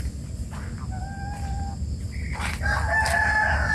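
Rooster crowing: a faint call about a second in, then a longer, louder crow in the second half.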